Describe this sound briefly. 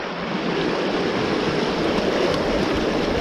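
Mountain creek rushing over rocks and riffles.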